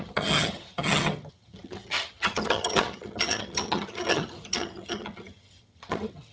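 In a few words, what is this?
rasp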